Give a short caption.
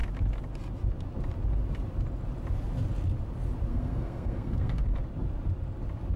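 Steady low rumble of a vehicle's engine and tyres, heard from inside the cab while driving at low speed.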